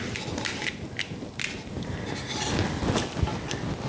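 Wooden spoon knocking and scraping against a plastic colander and stainless steel pot as cold rinsed spaghetti is pushed into the pot. There is a quick string of faint clicks over the first second and a half, then only soft stirring sounds.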